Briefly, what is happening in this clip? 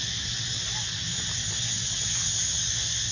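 Steady high-pitched drone of an insect chorus, unchanging in level throughout.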